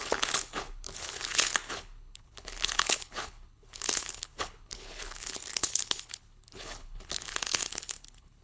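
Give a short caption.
Clear, inflated bingsu slime packed with green bingsu beads being pressed, spread and squeezed by hand.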